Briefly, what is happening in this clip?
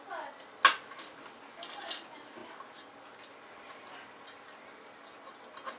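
Sharp plastic and metal clicks and scrapes from a CPU heatsink's retention clip being worked against the processor socket's mounting lugs, which are hard to get hooked. Scattered clicks.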